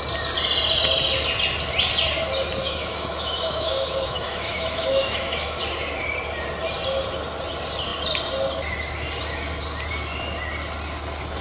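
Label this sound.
birds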